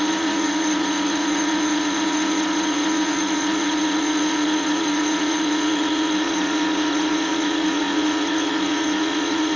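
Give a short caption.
Drill press converted to a milling machine, running steadily while an indexable carbide-insert end mill cuts a slot in a hardened steel lathe tool holder. It is a loud, even machine hum with one strong steady tone that holds without change.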